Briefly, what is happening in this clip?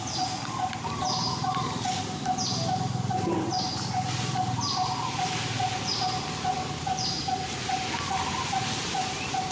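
Background birdsong.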